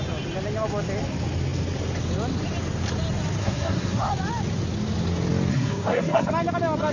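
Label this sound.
traffic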